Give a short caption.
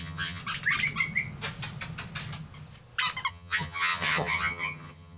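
Squeaky dog toy squeezed in quick, repeated squeaks, ending with three short rising squeaks.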